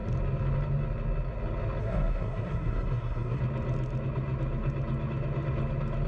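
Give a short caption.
Honda Pioneer 700-4 side-by-side's single-cylinder engine running steadily as it drives a gravel trail, with tyres rolling over loose stones.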